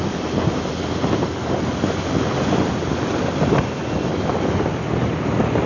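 Wind buffeting the microphone of a camera carried on a moving motorbike, a steady low rush of noise with the ride's road noise mixed in.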